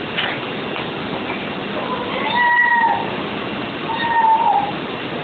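A domestic cat meowing twice, two short meows about two seconds apart, the second dropping in pitch at its end.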